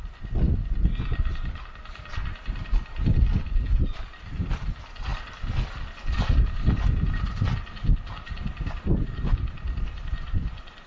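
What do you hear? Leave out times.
Street ambience picked up by a camera carried on foot along a snowy street: irregular low rumbling thuds on the microphone, with a faint steady city hum above them.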